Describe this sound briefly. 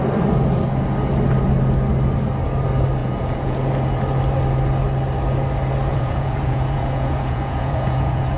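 Jet kayak's motor and jet drive running at a steady hum under way, with water rushing past the hull.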